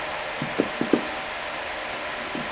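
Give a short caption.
Inflated rubber tire balls being pushed and squeezed into an ATV tire: scattered short knocks and squeaks of rubber against rubber.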